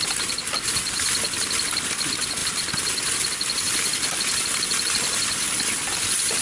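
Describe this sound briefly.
Chicken thighs sizzling and crackling on the raised grate of an open pit barrel cooker over a hot charcoal fire, a steady hiss with many small pops.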